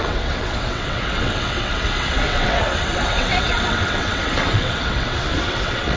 Nanchang W. St., Taoyuan Dist. - Ready to operate the traditional market
Ready to operate the traditional market, Walking in the market
Taoyuan City, Taiwan, 27 June, ~07:00